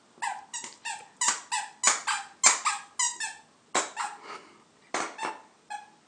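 Squeaker in a plush dog toy squeaked over and over as a Bedlington terrier bites down on it: about twenty short, sharp squeaks, roughly three a second, with a brief pause near the middle.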